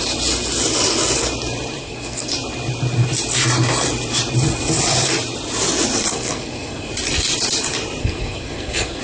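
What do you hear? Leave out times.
Blue masking tape being peeled off the trunk lid of a scale model car.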